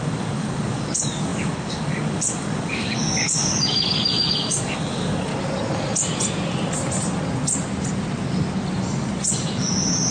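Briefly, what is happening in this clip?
Birdsong.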